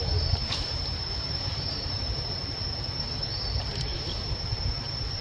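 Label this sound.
insect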